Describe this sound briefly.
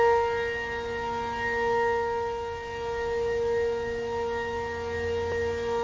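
Outdoor civil-defense warning siren sounding a steady tone for a tornado warning, swelling and fading slightly in loudness.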